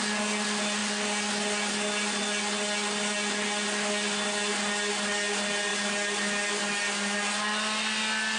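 Electric palm sander running steadily with its pad on the edge of an oak bar top: a constant motor hum over the hiss of sandpaper on wood.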